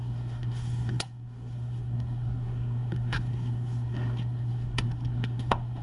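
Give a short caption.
Light metallic clicks, taps and scrapes as a perforated metal antenna plate is handled and seated into a Mac Mini's aluminium case.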